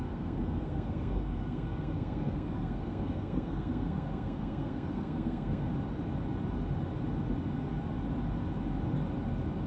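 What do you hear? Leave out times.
Steady cabin drone of a Boeing 737-700 in flight, heard from a window seat by the wing: the CFM56-7B turbofan engines and the airflow over the fuselage make a loud, even low rumble with faint steady whine tones above it.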